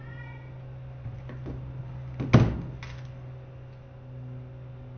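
A few light knocks and one loud thunk about two and a half seconds in, from a wire potato masher and a metal cooking pot being handled, over a steady low hum.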